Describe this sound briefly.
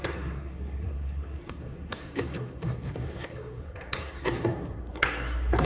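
Small clicks and knocks of wooden parts and a small metal screw being handled and fitted together by hand.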